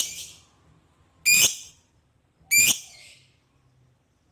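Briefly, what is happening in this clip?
Lovebird ngekek.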